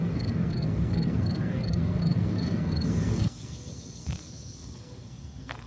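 Surf breaking on the shore, a steady rushing noise, with a regular high chirping about two or three times a second. A little over halfway through, both stop abruptly and give way to a much quieter outdoor background with a few faint short chirps.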